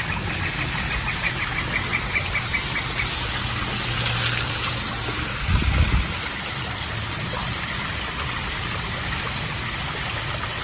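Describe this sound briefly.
Garden pond waterfall splashing and trickling steadily over rocks.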